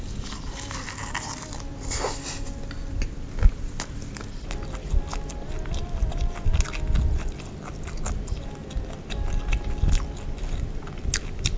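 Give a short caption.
Close-miked chewing and crunching of a wrapped mouthful of fried rice with duck intestines, full of small sharp crackles and wet mouth clicks.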